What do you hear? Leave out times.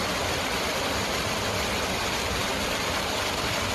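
Water pouring over a small rocky cascade into a stream pool.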